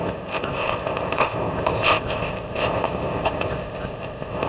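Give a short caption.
Knife blade cutting into a thin wooden fruit-crate board: a scattered series of sharp clicks and small cracks as the wood gives.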